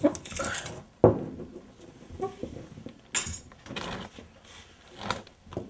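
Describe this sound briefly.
Hard objects clinking, scraping and knocking on a concrete floor as a rock and a small metal tool are handled.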